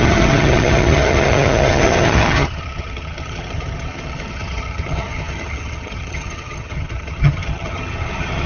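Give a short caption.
Two-stroke Husaberg TE300 trail bike engine revving up as it pulls away.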